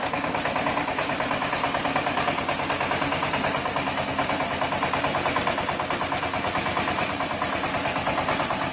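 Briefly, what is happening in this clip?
Single-cylinder diesel engine of a two-wheel tractor running steadily, driving a rice huller that is milling paddy.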